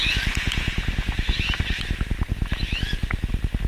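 Birds chirping in short, scattered calls over a fast, even low fluttering of about a dozen pulses a second, with a few sharp clicks.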